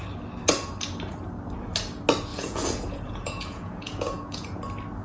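Metal spoon clinking against a small glass bowl of chili sauce, about five or six light clinks, some leaving a brief ring.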